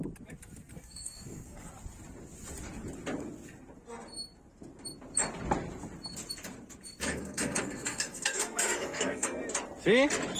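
Knocks and rattling of cattle being moved in a metal stock trailer, with a loud rising bawl near the end from a young calf just separated from its cow.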